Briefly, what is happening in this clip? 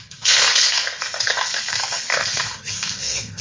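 Aerosol spray paint can hissing: two short bursts early on.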